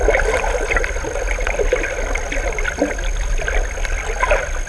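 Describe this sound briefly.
Muffled underwater sound picked up by a camera in its waterproof housing.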